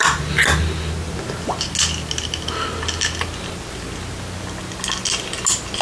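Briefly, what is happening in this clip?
Light clicks and clinks of hard objects being handled and set down: makeup containers and a drinking cup.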